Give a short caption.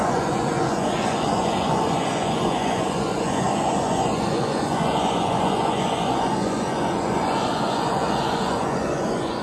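Handheld gas torch burning with a steady hiss as its flame is played back and forth over metal bottle caps.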